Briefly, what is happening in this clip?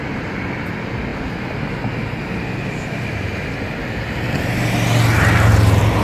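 Steady urban traffic rumble with a low hum.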